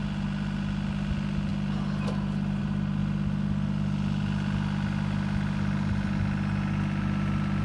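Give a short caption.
Mini excavator's diesel engine running steadily.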